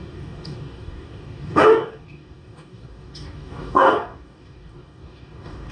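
English bulldog barking twice, two short loud barks a little over two seconds apart.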